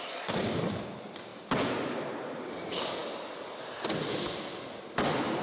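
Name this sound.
thud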